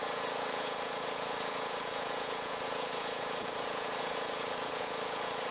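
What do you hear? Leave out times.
Farm tractor engine running steadily at a constant speed as the tractor drives across the field with a mounted fertilizer applicator.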